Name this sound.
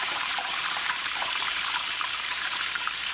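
frying fish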